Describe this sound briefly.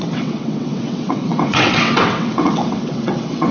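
Chopped onion, carrot and celery being stirred with a slotted spatula in a non-stick frying pan, a light sizzle under scattered clicks.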